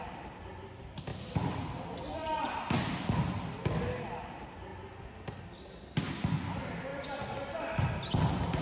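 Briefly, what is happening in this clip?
Volleyball drill in an echoing gym.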